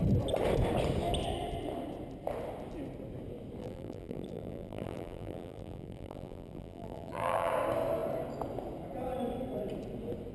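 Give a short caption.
Badminton rally in a gym.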